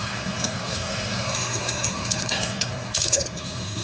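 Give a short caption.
Swift Dzire engine's steel timing chain clinking as it is handled and fitted over the sprockets, mixed with scattered sharp metallic clicks and knocks from the tool.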